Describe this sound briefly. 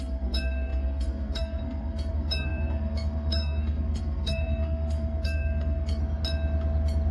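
Diesel locomotive hauling a string of unpowered subway cars.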